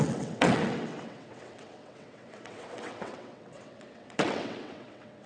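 Thuds on a wooden gym floor as workout equipment and a mat are moved and set down: two heavy ones close together near the start, a faint knock about three seconds in, and a sharp one about four and a half seconds in that echoes in the large hall.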